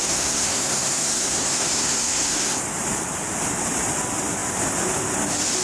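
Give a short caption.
Waterfall plunging into a pool: a steady, loud rush of falling water, bright and hissy.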